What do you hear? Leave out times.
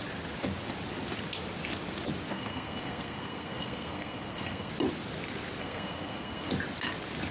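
Clear slime mixed with crushed eyeshadow being kneaded and folded by hand.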